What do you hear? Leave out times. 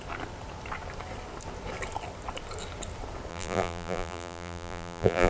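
Close-up chewing and biting of spicy crispy fried chicken and noodles eaten by hand.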